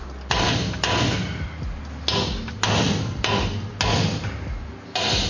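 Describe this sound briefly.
Hammer striking metal: about nine hard blows, mostly in pairs, each with a short ring. The part is being driven in until it bottoms out.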